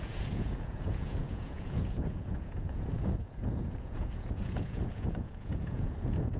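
Wind buffeting the microphone of a camera on a fast-moving mountain bike, with a steady rumble and irregular knocks and rattles as the bike runs over a rough, rooty dirt singletrack.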